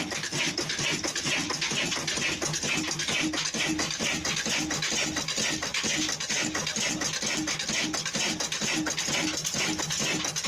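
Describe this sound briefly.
Old Ruston & Hornsby horizontal stationary diesel engine running steadily, its valve gear and fuel pump making a fast, even metallic clatter over the beat of the engine.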